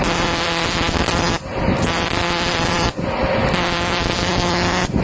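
Pulsed TIG welding arc from a WS-275 pulse argon arc welder, buzzing with a steady hum over a hiss. It cuts out briefly twice and strikes again, giving three stretches of arc.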